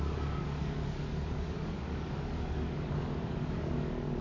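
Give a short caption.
Road traffic on a busy city street: a steady low rumble of passing motor vehicles.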